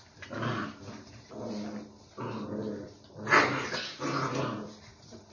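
Barbet dogs growling in play: a string of growls, each about half a second to a second long, with one louder, harsher outburst a little after three seconds in.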